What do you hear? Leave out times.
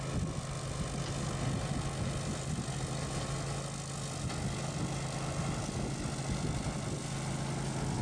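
Grillo Climber 9.22 ride-on mower's 22 HP engine running steadily under load while its blades cut tall dry grass.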